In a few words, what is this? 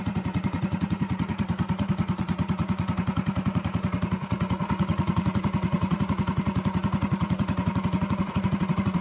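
go-kart engine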